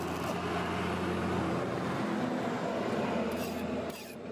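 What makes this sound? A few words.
hacksaw blade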